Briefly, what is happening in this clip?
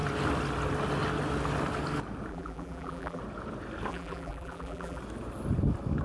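Native Slayer Propel 13 pedal kayak under way: water washing along the hull, with wind on the microphone.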